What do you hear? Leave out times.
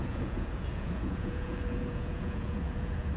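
Tram running along the bridge.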